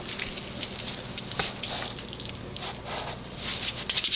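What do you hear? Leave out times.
A skunk chewing and tearing at chicken thighs: a dense, irregular run of wet smacking and crunching clicks.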